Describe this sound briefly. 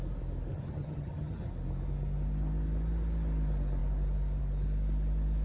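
Mitsubishi Delica D:5's four-cylinder clean-diesel engine running under way, over a deep, steady road rumble.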